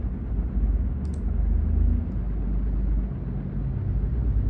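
Steady low rumble of background noise, with one sharp click about a second in and a few faint ticks.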